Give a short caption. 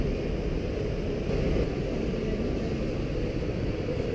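Steady low rumble of exhibition-hall background noise, with no distinct event standing out.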